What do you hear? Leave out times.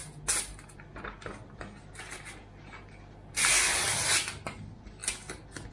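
A sharpened kitchen chef's knife slicing down through a sheet of magazine paper, a paper-slicing test of the edge.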